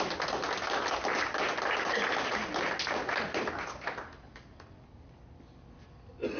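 A small audience applauding, the clapping fading away about three and a half seconds in.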